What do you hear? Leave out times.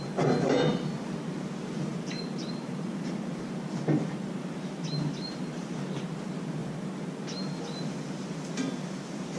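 Pancake batter poured into a hot frying pan.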